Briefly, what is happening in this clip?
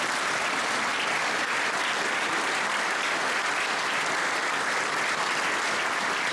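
A large crowd applauding steadily in a hall, a dense even clatter of many hands clapping that starts suddenly and keeps up without letting off.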